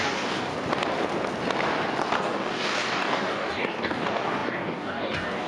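Dense, steady crackle of many fireworks and firecrackers going off, rapid small pops merging into one continuous din with no single bang standing out.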